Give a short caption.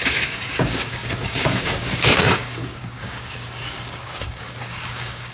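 A paper towel being handled.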